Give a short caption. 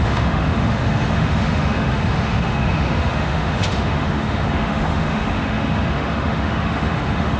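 Steady rumble of a train running out of sight, with a constant low hum, slowly fading over the stretch; a few faint clicks come through it.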